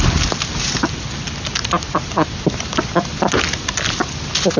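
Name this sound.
chicken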